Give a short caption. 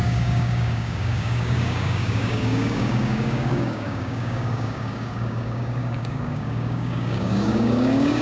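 Drag race between a Mercedes-Benz V-Class van with an AMG 4.0 L V8 biturbo and a BMW M5, accelerating hard from a standing start.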